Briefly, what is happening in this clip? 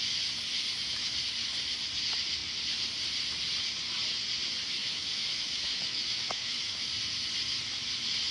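A steady, shrill chorus of night insects.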